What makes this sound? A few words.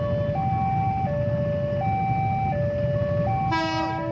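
siren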